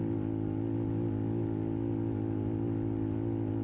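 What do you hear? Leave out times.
Off-road vehicle's engine under way.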